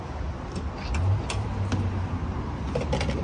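Handling clicks and knocks at a gas pump over a steady low vehicle rumble. A low hum joins about half a second in, and the sharpest knock comes near the end.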